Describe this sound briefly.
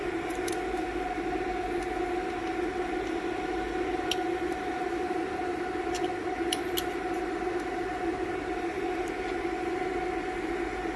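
Steady pitched whir from the cooling fans of a running fiber laser marking machine, with a few faint ticks as a hex key works the laser head's mounting screws.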